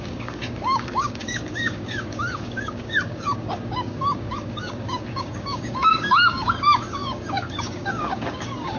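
Golden retriever puppies whimpering and yipping: many short, high-pitched cries in quick succession, busiest and loudest about six seconds in.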